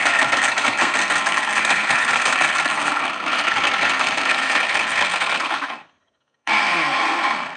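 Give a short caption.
Orpat 1200-watt mixer grinder running in short pulses to grind dried turmeric pieces in its small steel jar. A brief burst.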